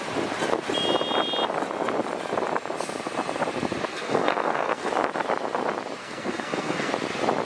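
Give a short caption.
Hitachi Zaxis 200 excavator's diesel engine working under load while it digs and loads a dump truck, with steady irregular knocks and clatter of the bucket and dirt clods striking the truck bed.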